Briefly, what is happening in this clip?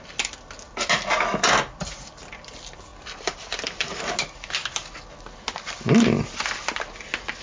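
Kitchen handling noises.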